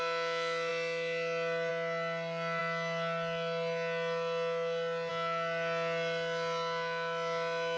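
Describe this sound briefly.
Reverse-wired ACA Allertor 125 outdoor warning siren sounding its steady Alert tone: a loud, held chord of several pitches that never rises or falls, swelling and fading slowly as the rotating horns sweep past.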